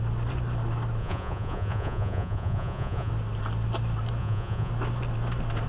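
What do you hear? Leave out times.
A 4x4 SUV's engine running steadily on an off-road trail, a constant low drone. Scattered light clicks and knocks come from the vehicle working over rough ground.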